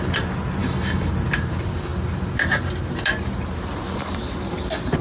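A few sharp light clicks, the two loudest a little under a second apart near the middle and two softer ones near the end, over a steady low hum.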